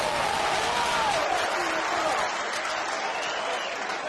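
Football spectators clapping with men's voices shouting; the clapping is loudest at the start and dies away after about a second and a half.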